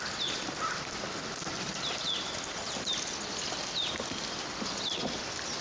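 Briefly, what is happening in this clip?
Outdoor farmyard ambience.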